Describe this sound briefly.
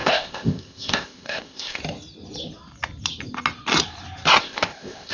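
A ribbed steel rod jabbing, scraping and prying into an emptied aerosol spray paint can. The thin tin crackles and tears open in irregular clicks and scrapes against the concrete.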